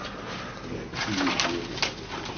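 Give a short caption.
An office door being opened.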